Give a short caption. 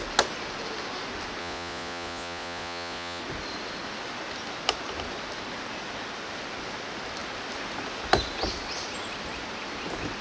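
Steady rush of river water, with a handful of sharp clacks scattered through it.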